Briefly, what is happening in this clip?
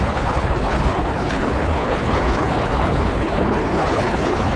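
Steady rush of fast-flowing water released through a dam's opened sluice gates.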